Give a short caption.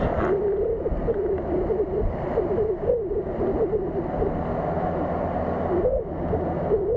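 Mitsubishi L200 pickup being recovered from deep mud on a line run from its front bumper.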